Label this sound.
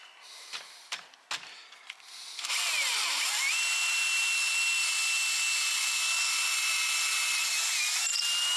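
cordless drill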